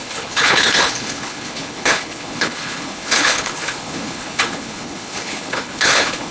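Distant aerial fireworks going off: a string of sharp cracks and crackles, some single and some in quick clusters, roughly a second apart, over a steady background hiss.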